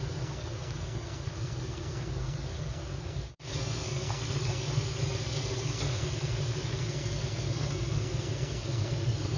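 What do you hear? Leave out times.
Hot oil bubbling and sizzling in a deep kazan over a gas burner, with a steady low rumble under the hiss.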